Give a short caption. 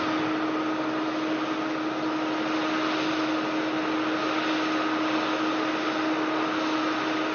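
1981 Cessna 172 Skyhawk's engine and propeller droning steadily in flight, a constant-pitch hum at high power during the go-around climb.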